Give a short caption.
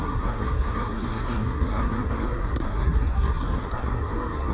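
Go-kart engine running at racing speed from an onboard camera, its pitch rising and falling gently, with heavy wind buffeting on the microphone.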